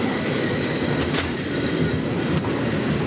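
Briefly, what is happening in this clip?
San Francisco cable car running on its rails, a steady loud rumble and rattle.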